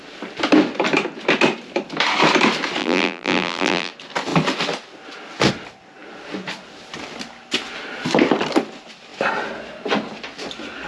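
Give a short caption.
Irregular knocks, clatter and rustling of things being handled and moved about in a kitchen, close to the microphone.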